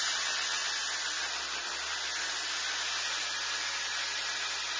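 Handheld electric power tool running steadily: a loud, even whir over a low motor hum, cut off with a click near the end.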